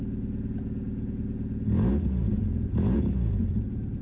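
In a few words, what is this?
car engine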